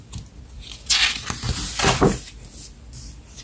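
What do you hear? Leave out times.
Large photobook pages being turned by hand.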